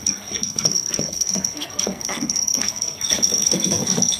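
Small dogs play-fighting, making short, irregular yips and whimpers, with quick clicks of paws scrabbling on a hardwood floor.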